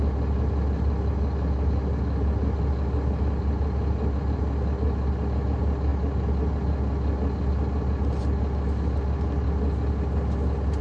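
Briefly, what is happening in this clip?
Caterpillar C13 ACERT inline-six diesel engine of a NABI 40-SFW transit bus, heard from on board the bus, running at a steady, unchanging speed with a deep low hum.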